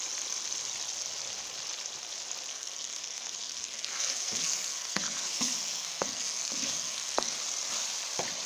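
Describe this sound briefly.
Mutton liver pieces sizzling in hot oil and masala in a metal pan.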